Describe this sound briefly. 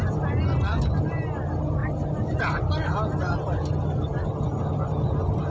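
Steady engine and road hum heard from inside a moving vehicle's cab while driving, with voices over it.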